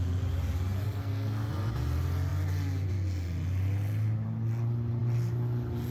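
Several derby cars' engines running hard and revving on a dirt track, their pitches rising and falling and overlapping.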